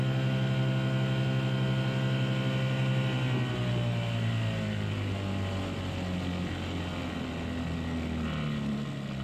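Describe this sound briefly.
1969 Evinrude Lightwin 4 hp two-stroke outboard motor running under way.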